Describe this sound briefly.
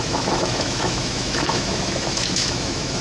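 Pot of water at a rolling boil, giving a steady bubbling hiss.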